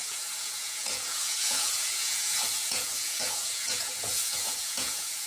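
Onion-tomato masala frying with a steady sizzle in a metal kadhai as a wet spice paste is stirred in, the sizzle rising about a second in. A metal spatula scrapes and clinks against the pan with each stroke.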